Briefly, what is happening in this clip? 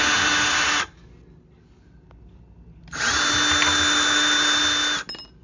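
Ryobi cordless drill-driver backing Phillips screws out of a kitchen cabinet hinge.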